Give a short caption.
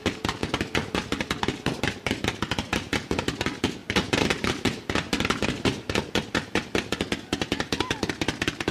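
Fireworks fired from the ground.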